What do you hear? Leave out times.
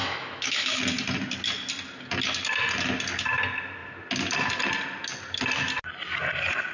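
Many small balls rolling and clattering down a HABA wooden spiral slope marble run: a dense, uneven rattle of small clicks and knocks.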